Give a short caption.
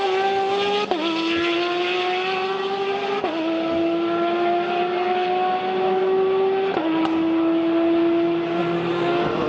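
Race car engines accelerating away, the pitch climbing steadily and dropping abruptly several times as they shift up through the gears.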